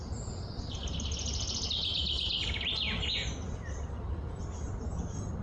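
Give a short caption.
Birds calling outdoors.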